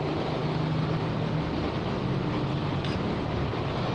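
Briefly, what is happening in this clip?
Steady rumble and hiss of road traffic.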